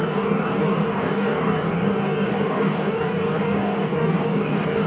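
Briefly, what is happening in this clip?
Rolls-Royce 250 turboprop of a Cessna P210 Silver Eagle running with a steady drone, heard inside the cockpit.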